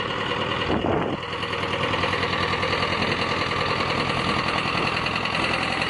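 The two-cylinder air-cooled D-21 diesel of a T-25 tractor running with a fast, even pulsing beat as the tractor drives up close. It has just been tow-started after its cylinder heads were restored and its piston rings replaced.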